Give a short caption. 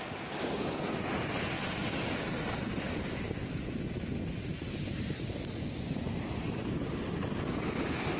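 Rough sea surf.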